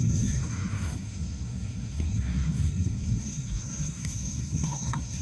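Insect chirping in a run of short, high-pitched pulses, pausing for a couple of seconds about half a second in, over a low rumble, with a few light clicks near the end.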